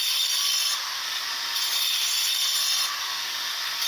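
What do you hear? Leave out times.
Angle grinder with a cutting disc scoring grooves into the face of a flour-mill millstone while the stone is being dressed.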